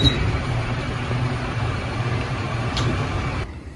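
Steady rushing noise and low hum of a high-speed Westinghouse traction elevator car travelling up its hoistway, heard from inside the cab. A click about three seconds in; the noise drops away sharply shortly before the end.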